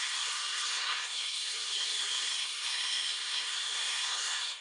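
Angle grinder's cut-off wheel cutting through the steel factory exhaust pipe of a Mustang GT: a loud, steady, high-pitched grinding. It cuts off sharply near the end, and the wheel winds down.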